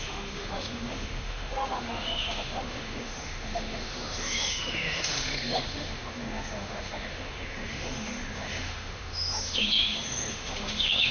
Soundscapes > Nature
AMBBird-ZH6 Paricatuba, nature, park, historic, birds singing, bem te vi, relics, tourist guide, walla, reverb, portuguese FILI URPRU
Ambiência. Pássaros, natureza, parque, histórico, canto, bem-te-vi, guia turístico, vozerio, reverberação, português brasileiro. Gravado em Paricatuba, Amazonas, Amazônia, Brasil. Gravação parte da Sonoteca Uirapuru. Em stereo, gravado com Zoom H6. // Sonoteca Uirapuru Ao utilizar o arquivo, fazer referência à Sonoteca Uirapuru Autora: Beatriz Filizola Ano: 2025 Apoio: UFF, CNPq. -- Ambience. Birds, nature, park, historic, birds singing, bem te vi, relics, tourist guide, walla, reverb, portuguese recorded at the Ruins of Paricatuba, Amazonas. Recorded at Paricatuba Amazonas, Amazônia, Brazil. This recording is part of Sonoteca Uirapuru. Stereo, recorded with the Zoom H6. // Sonoteca Uirapuru When using this file, make sure to reference Sonoteca Uirapuru Author: Beatriz Filizola Year: 2025 This project is supported by UFF and CNPq.
amazon, amazonas, ambience, bem-te-vi, birds, birdsong, brasil, brazil, field-recording, guide, nature, portuguese, soundscape, sound-studies, touristic, trees, walla